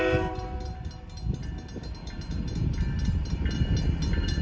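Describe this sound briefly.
Union Pacific diesel locomotive's multi-tone air horn sounding the grade-crossing warning.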